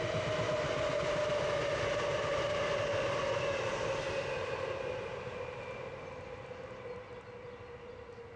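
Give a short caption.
An NS Sprinter Lighttrain electric multiple unit passing: a rumble of wheels on rail with an electric motor whine.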